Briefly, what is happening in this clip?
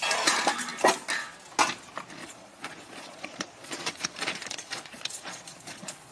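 Metal track-welding tools clinking and knocking as they are handled, with footsteps crunching on gravel ballast.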